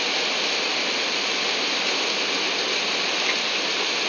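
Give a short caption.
Steady rushing cabin noise of an Airbus A380 on final approach, heard inside the upper deck over the wing. It stays unchanged in level throughout.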